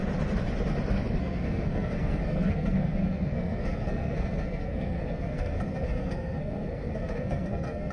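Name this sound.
steam train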